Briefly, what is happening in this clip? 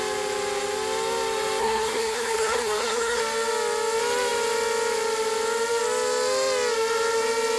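Whine of a QAV250 quadcopter's four 2204 2300Kv brushless motors spinning 5x3 propellers, picked up by the camera mounted on the frame.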